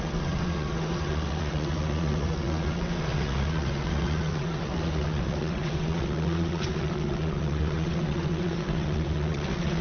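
Evinrude outboard motor running steadily, a low, even hum with wind and water wash over it.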